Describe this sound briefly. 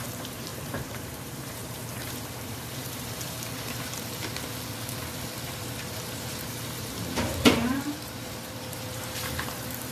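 Diced potatoes and chorizo sizzling steadily in a frying pan, with a slotted spatula scraping and clicking against the pan as the mix is stirred. A short vocal sound.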